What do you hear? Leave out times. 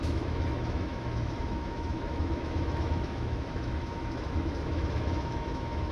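Class 37 diesel-electric locomotive's English Electric V12 diesel engine running, a steady heavy rumble as the locomotive moves slowly along the line, with a steady high turbocharger whistle above it.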